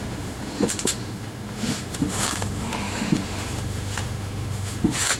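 Scattered metallic clicks and clacks, with two short scraping rustles, from hands working the parts of a French Chauchat light machine gun.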